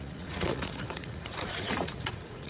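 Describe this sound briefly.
A car engine idling steadily, with several sharp clicks and knocks as the car's trunk is opened and the luggage inside is handled.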